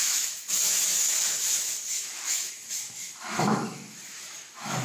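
Heavy stone grinding slab (shil) scraping and rubbing on a tiled floor as it is moved into place, with a louder burst about three and a half seconds in and another near the end.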